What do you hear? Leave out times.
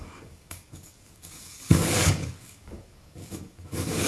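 Large kitchen knife slicing through a raw apple onto a bamboo cutting board.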